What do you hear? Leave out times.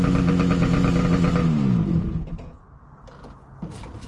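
Polaris 850 Khaos snowmobile's two-stroke twin starting up and idling.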